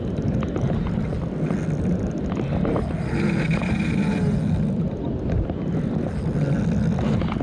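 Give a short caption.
Steady low rushing of wind and river water on a body-worn microphone, with scattered sharp clicks and knocks from handling a spinning rod and reel.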